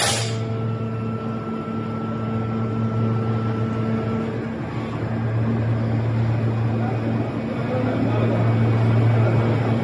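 PET preform injection molding machine running with its mold closed: a steady low hum, opened by a loud hiss lasting about half a second. A fainter whine above the hum stops about halfway through.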